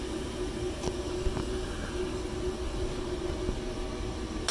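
A steady low hum with a couple of faint clicks, then one sharp knock about three-quarters of the way through; a man's voice starts just before the end.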